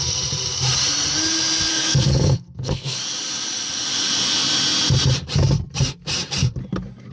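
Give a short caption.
Handling clicks and knocks.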